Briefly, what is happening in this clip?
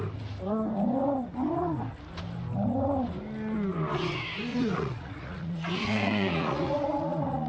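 Sound-designed dinosaur calls from a Torosaurus herd being harassed by dromaeosaurs: a steady stream of short, arching bellows and grunts.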